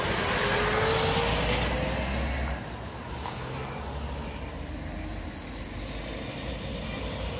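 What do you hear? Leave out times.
Heavy road traffic at a busy junction.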